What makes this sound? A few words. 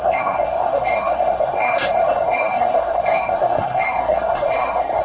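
model train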